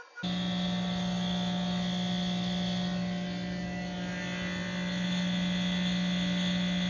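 Tormach 1100MX CNC mill cutting a titanium handle slab with a 1/4-inch ball end mill in a 3D contouring pass. The sound starts suddenly under half a second in and is loud and steady: a low hum with a fainter high whine.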